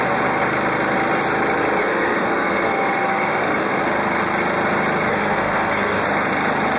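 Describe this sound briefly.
Vibratory pile hammer driving a steel sheet pile.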